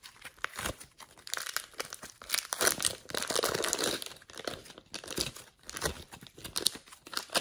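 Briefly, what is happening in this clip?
Hands kneading, squeezing and pulling apart soft modelling clay and slime, giving crackling, tearing sounds.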